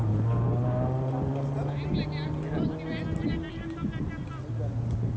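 An engine running at a steady, unchanging pitch, dropping out for about half a second near the end and then starting again.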